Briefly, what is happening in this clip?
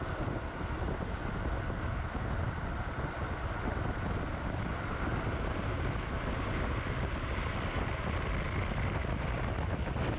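Wind rushing over a front-mounted action-camera microphone, with the rumble of a drift trike's wheels on a wet road as it descends at speed.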